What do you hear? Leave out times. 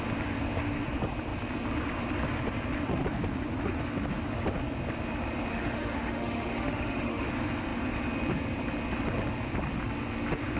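Quicksilver MX ultralight's engine running steadily in level flight, with wind rushing over the microphone.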